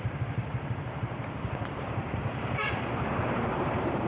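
Motorcycle engines idling with a steady low rumble of road traffic, and a brief vehicle horn toot about three seconds in.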